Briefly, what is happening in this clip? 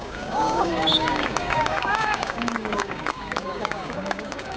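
Several voices shouting and calling out during a football match, over a scatter of short sharp taps.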